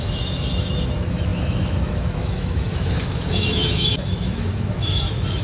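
Street traffic: a steady rumble of engines and road noise, with horns sounding briefly a few times.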